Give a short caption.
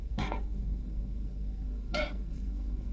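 A metal spoon and fork clinking lightly against glass mixing bowls, about eight separate clinks at irregular intervals, as flour is scooped and dough is mixed. A steady low hum runs underneath.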